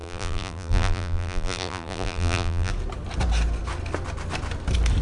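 Paper banknote and binder envelope being handled: a run of short rustles, crinkles and small clicks as cash is stuffed into a ring-bound cash binder and the binder is closed.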